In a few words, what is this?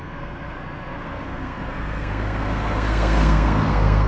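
motor vehicle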